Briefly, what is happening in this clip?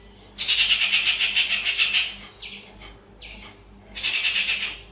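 Birds giving harsh, rapid, rattling chatter in high-pitched bursts: three main bursts.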